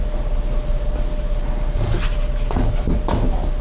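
Hands handling a stainless-steel mixing bowl of dough on a wooden table: light scrapes and a few small knocks in the second half, over a faint steady hum.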